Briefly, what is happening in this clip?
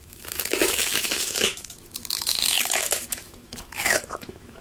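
Raw bell pepper being bitten and chewed close to the microphone.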